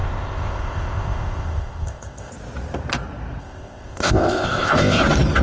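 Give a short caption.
A narrowboat's diesel engine being started at the push-button panel.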